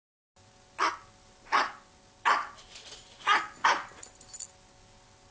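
A woman's vocal imitation of a rhesus macaque bark threat: five short, harsh barks, each falling in pitch, the last two close together.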